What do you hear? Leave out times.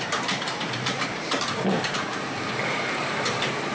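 Fast typing on a computer keyboard, a dense, uneven patter of key clicks at a speed of about 56 words a minute.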